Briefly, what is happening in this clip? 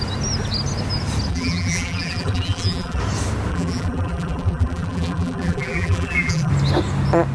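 Outdoor ambience: small birds chirping over a steady low rumble.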